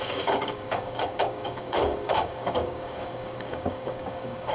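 Hands working stabilizer backing into a metal hat clamp: scattered light clicks and rustling, with two sharp knocks close together about two seconds in. A faint steady hum runs underneath.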